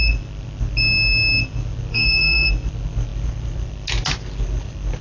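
Multimeter continuity buzzer giving three short high beeps as the probes touch a capacitor on the laptop's main power line: the beeping shows a dead short to ground. Two faint clicks follow about four seconds in.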